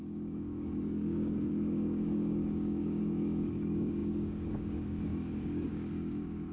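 Small outboard motor running at a steady speed, pushing the boat along. The hum comes in just after the start and fades away near the end.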